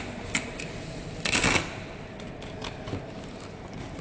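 Handling noise: light clicks and taps, with a brief paper rustle about one and a half seconds in, as a guarantee card is lifted out of an insulation tester's carrying case.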